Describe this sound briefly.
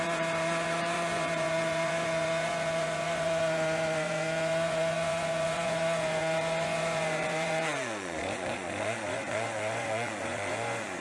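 Gas chainsaw held at full throttle as it cuts through a hewn cabin log, the engine note steady under load.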